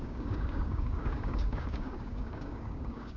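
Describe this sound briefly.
Mountain bike descending a rough trail: continuous tyre noise on dirt and stones with the bike clattering and rattling over the bumps, and a steady low rumble underneath.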